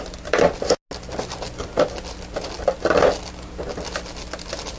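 Fingers pushing in and tearing open a perforated cardboard advent-calendar door: scattered sharp cardboard pops, taps and crinkles, loudest about half a second in and again about three seconds in, with a brief dead gap about a second in.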